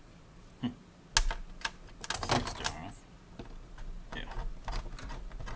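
Irregular light metallic clicks and taps as the small steel end ring and dies of a handheld extruder are handled and picked clean of stuck wax with a small tool.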